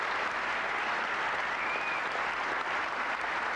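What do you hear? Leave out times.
The last chord of a live ballad on guitar and piano dies away.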